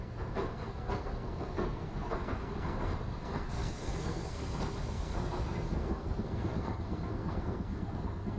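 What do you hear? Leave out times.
Iyo Railway 2000 series streetcar, a former Kyoto City Tram car, heard from inside while running: a steady rumble of wheels on rail with clicks over the track.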